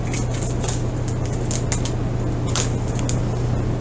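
Tarot cards being handled: a scattering of light, sharp card clicks and slides as a card is drawn from the deck and laid on the table.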